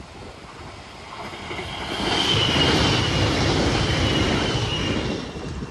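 Train passing on the track: the rumble of wheels on rail swells to its loudest about two seconds in and eases near the end, with a thin high wheel squeal that falls slightly in pitch as it goes by.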